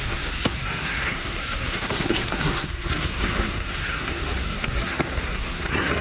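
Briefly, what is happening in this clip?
Mountain bike riding over a dirt forest trail, heard close up from a GoPro: a steady low rumble of tyres and air with many small rattles and clicks from the bike over bumps.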